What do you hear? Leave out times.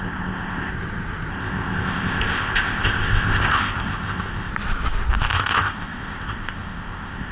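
Car driving on a snow-packed road.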